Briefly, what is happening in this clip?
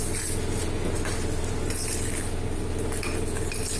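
Metal spoon scraping and clinking against a stainless steel bowl while stirring dhokla batter, over a steady low hum.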